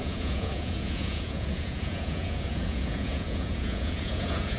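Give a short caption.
Freight cars of a passing train rolling by: a loud, steady rumble of steel wheels on rail with clicking over the rail joints and a few short wheel squeals.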